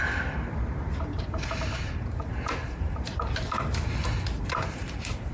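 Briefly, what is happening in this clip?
Hand-stitching a shoe welt: thread drawn through the leather with soft swishing rasps, and about six sharp light clicks from the stitching awl and needles.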